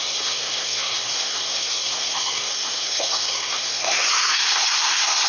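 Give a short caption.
Water running into a bathtub with small splashes as a hand works water through a small dog's wet coat.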